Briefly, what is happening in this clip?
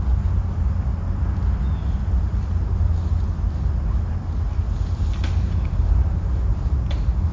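Outdoor woodland ambience.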